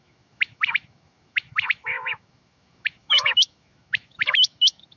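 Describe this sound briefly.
Common quail calling: quick sharp whistled notes in runs of two or three, repeated over and over, with a few lower, harsher calls mixed in.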